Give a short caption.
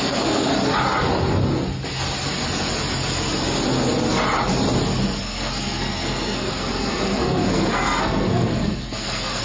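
Carpet-extraction wand spraying cleaning solution into a heavily soiled carpet and vacuuming it back up.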